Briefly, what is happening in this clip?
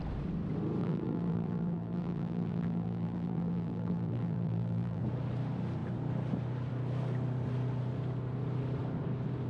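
Small outboard motor on an inflatable dinghy running steadily at low speed, an even hum.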